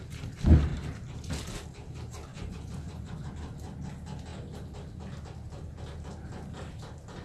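Two dull thumps in the first second, footsteps on a wooden deck, then a short rustle and faint, irregular ticking.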